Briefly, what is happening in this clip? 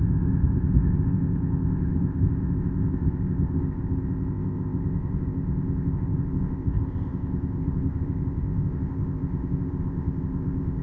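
Steady airliner cabin noise: a constant low rumble of engines and airflow with a faint, steady whine above it.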